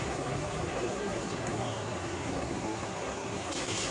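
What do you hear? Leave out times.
Steady roar of a gas burner under a large karahi wok, with a few short crinkles and clicks from plastic cooking-fat pouches being squeezed out into the pan.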